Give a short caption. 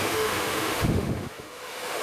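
Handheld electric hair dryer blowing steadily, a hissing rush of air over a steady motor hum.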